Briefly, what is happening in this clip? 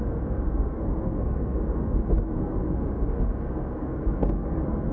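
A car driving: a steady, deep rumble of engine and road noise, with faint scattered clicks and knocks.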